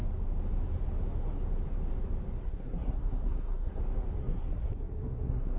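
Engine and running rumble of an old, battered bus heard from inside its cabin, a loud steady low rumble with a faint drone over it. About five seconds in the drone drops a little in pitch.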